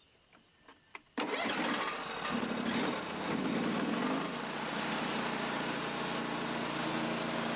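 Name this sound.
sawmill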